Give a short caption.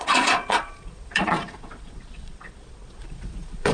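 Irregular clatter of a saucepan and its glass lid being set on a small gas hob.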